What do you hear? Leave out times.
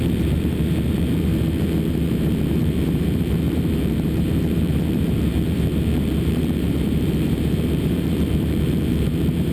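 Small two-stroke engine and propeller of a powered paraglider running steadily at constant throttle in flight, loud and unbroken.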